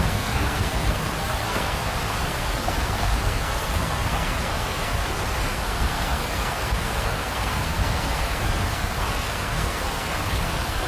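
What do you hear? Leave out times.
Steady rain-like hiss and patter that holds even throughout.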